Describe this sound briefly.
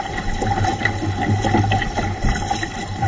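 Water rushing and splashing against the hull of a small SCAMP sailboat under sail, in irregular slaps and gurgles of the bow wave.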